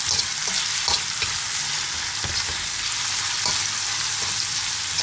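Pieces of salt cod frying in a metal frying pan with a steady sizzle. A utensil stirring the pieces clicks against the pan a few times.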